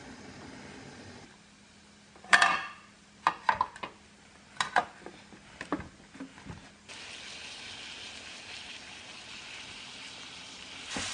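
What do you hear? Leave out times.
A plastic tub of acorn jelly being peeled open and handled, with crackling and a few knocks.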